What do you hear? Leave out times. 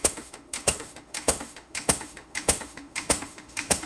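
2 1/2 HP Worthington throttle-governed flywheel engine running steadily under its own power.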